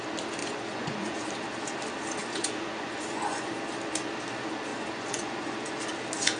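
Light handling noise of small paper cut-outs: scattered faint ticks and rustles as fingers pick up and fold cardstock butterflies, the sharpest tick near the end, over a steady low room hum.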